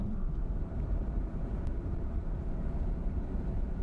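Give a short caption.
Hyundai Avante Cup race car heard from inside its cabin, accelerating hard.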